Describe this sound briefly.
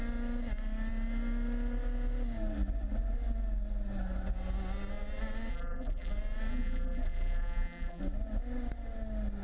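TM 125cc two-stroke KZ2 shifter kart engine at racing speed. Its revs repeatedly climb and drop as the kart accelerates down the straights and slows for the corners.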